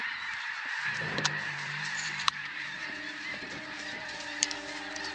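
A large flock of snow geese calling: a dense, unbroken din of high honking.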